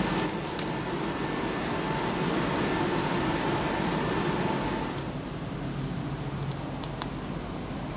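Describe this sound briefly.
A steady hiss with a constant high-pitched whine.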